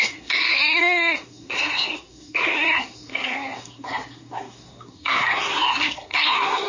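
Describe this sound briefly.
Miniature pinscher puppies growling in play as they tug at a cloth toy: a long string of short, irregular growls and snarls.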